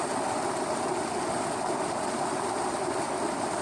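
Small forest stream cascading over mossy rocks: a steady, even rush of water.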